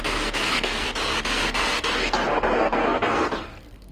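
Spirit box (radio ghost box) sweeping through stations: a loud hiss of radio static broken by a steady click about six times a second as it jumps from station to station, fading out after about three and a half seconds.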